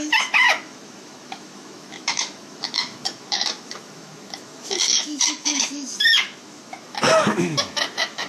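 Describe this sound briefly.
Amazon parrot chattering in bursts of mumbled, speech-like sounds and clicks.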